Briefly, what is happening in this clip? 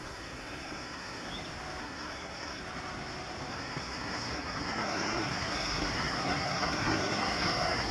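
Two ALCO WDG-3A diesel locomotives running in multiple, their 16-cylinder turbocharged engines working as they haul a passenger express towards and past.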